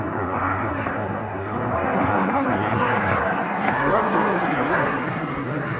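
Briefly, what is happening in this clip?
Boeing 737 jet airliner on final approach.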